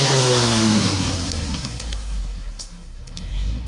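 Opel Frontera A Sport's engine revving as the 4x4 crawls through mud and passes close by: the pitch rises in the first moment, then falls away, and rises again briefly near the end. A hiss of tyres churning mud rides on top early on, with a few sharp clicks.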